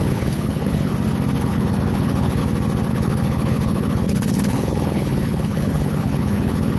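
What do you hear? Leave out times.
Cast-iron single-cylinder Briggs & Stratton engine running steadily at high speed, its pitch briefly shifting and recovering several times as the throttle and governor linkage is moved by hand.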